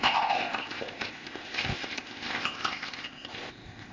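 Granola poured from a cardboard box rattling and clinking into a ceramic bowl, a dense patter of small hard pieces that stops about three and a half seconds in.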